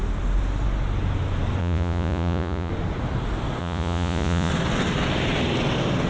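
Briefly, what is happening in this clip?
Road traffic on a city street.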